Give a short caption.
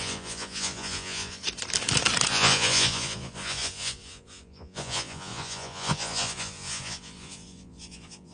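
Crumpled brown kraft packing paper crinkling as it is pulled back inside a cardboard shipping box.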